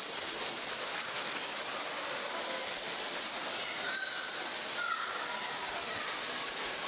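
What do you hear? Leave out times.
Water rushing and splashing steadily down a water slide, heard close up as a rider slides through it.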